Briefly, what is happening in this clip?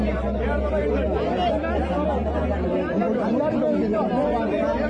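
A crowd of many people talking at once, a dense, steady babble of overlapping voices.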